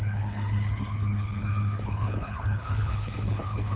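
Several emergency-vehicle sirens wailing over each other, their pitches sliding up and down, above a loud, steady low drone. A few brief knocks come in the second half.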